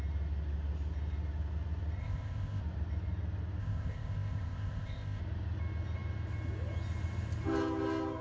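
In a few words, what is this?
locomotive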